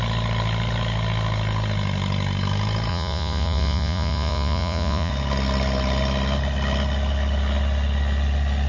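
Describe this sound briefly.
Heavy-vehicle engine sound running steadily.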